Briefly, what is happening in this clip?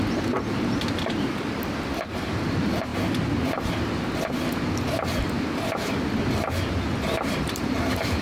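Kitchen knife slicing vegetables on a wooden cutting board: a steady series of sharp chopping knocks.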